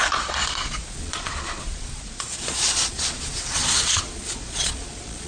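Paper packaging rustling and scraping as a white paper wrap is handled and peeled off an earbuds charging case, with a few sharp clicks, the loudest about three and a half seconds in.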